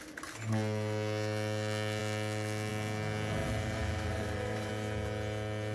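A large ship's horn sounding one long, steady, deep blast that starts about half a second in.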